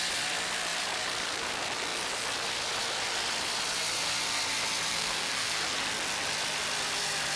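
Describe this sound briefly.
Modified Chevrolet pulling pickup's engine at full throttle, dragging a weight-transfer sled.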